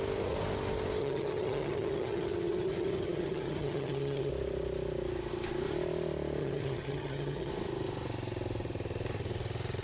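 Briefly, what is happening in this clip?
Small motorcycle engine driving a homemade reverse trike under way, running steadily under load with its pitch gently rising and falling as road speed changes.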